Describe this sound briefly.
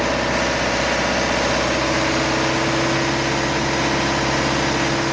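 Mitsubishi 4D30 four-cylinder diesel engine idling steadily with the hood open. The owner judges that its valve clearances have grown too wide and need adjusting.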